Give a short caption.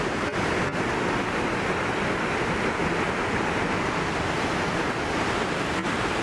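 Water pouring over a wide waterfall: a steady, unbroken rush.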